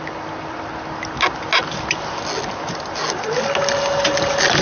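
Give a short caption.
A kayak's motor running with a steady hum.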